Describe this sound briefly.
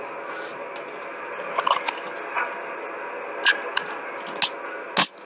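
Sharp clicks and knocks of plastic toy train passenger cars being handled and set on their track, about eight in irregular succession over a steady low hiss.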